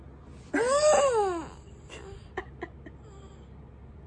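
A baby's single vocal squeal, about a second long, rising then falling in pitch, followed by a few faint clicks.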